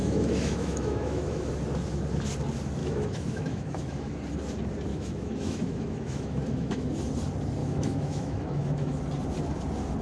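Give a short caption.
Inside a MAZ 103.562 bus on the move: steady engine drone and road noise, with scattered clicks and rattles from the body and fittings.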